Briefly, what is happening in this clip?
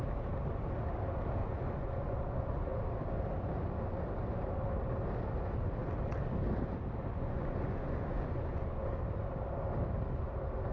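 Yamaha XMAX scooter's single-cylinder engine running at a steady cruising speed, a constant drone with an even hum, mixed with wind and road noise from riding.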